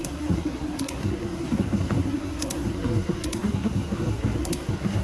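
Computer keyboard clicking: a few sharp clicks, mostly in quick pairs about a second or more apart, over a steady low hum.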